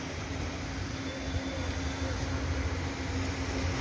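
A steady low mechanical rumble with a faint steady hum running through it.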